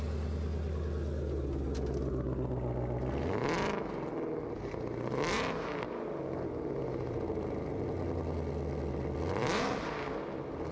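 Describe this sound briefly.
A 2020 Shelby GT500's supercharged V8 running hard with its rear tyres spinning and smoking in a burnout.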